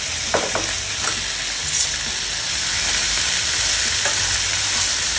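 Pork hocks and onions sizzling steadily as they fry in a nonstick pan, with a few light clicks of metal tongs turning the pieces.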